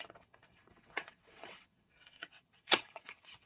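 Small cardboard box being handled and worked open by hand: quiet rustling and scraping of card flaps with a few light taps, and one sharper click about two and a half seconds in.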